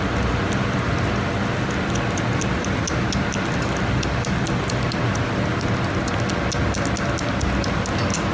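Flat-faced Persian cat eating food off a tiled floor: an irregular run of quick small clicks and crunches of chewing, starting about two seconds in and stopping near the end, over a steady low hum.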